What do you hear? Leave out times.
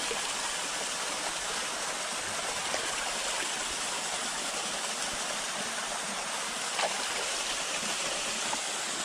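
Steady rushing and splashing of a small spring-fed stream and its little waterfall pouring over rocks into a shallow pool.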